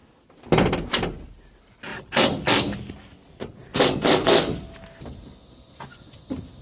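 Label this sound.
solar panel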